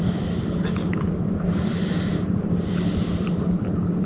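Shiba Inu licking and nibbling at its front paw, with soft snuffling breaths about once a second and a few faint wet clicks, over a steady low hum.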